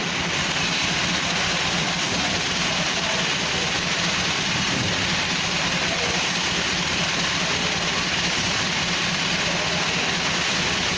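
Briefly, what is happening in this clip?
Massey Ferguson tractor's diesel engine running steadily at idle.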